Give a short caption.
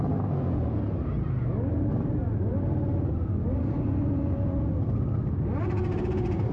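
Motorcycle engine running at road speed, with wind rushing over the microphone.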